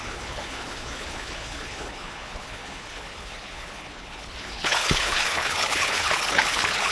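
Shallow river running over rocks: a steady rush of water that grows louder and brighter about four and a half seconds in, with one brief low thump just after.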